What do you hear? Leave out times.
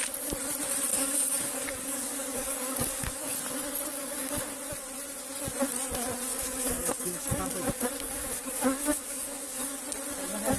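Steady buzzing of a honeybee colony in a wooden hive box opened for inspection and being smoked, with scattered short clicks and knocks throughout.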